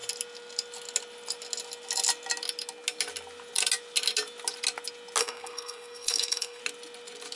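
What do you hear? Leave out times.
Hand-tool work on an old air compressor: irregular metallic clicks, clinks and scrapes of a screwdriver on the pressure switch and a wrench on the electric motor's mounting bolts. Later on, a few louder clanks.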